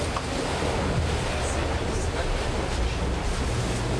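Loud, steady rush of water against the hull of a maxi-trimaran sailing at speed, with a heavy low rumble, heard from inside the boat's cabin.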